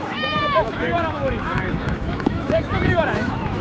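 Children's high-pitched shouts and calls overlapping across the pitch, the clearest one about half a second in, with more voices calling throughout.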